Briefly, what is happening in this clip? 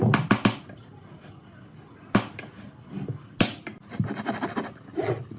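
Irregular knocks, clatters and short scrapes of wooden pallet boards and hand tools being worked and handled.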